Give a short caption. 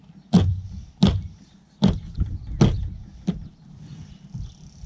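A knife cutting a skinned eel open on a plastic folding table.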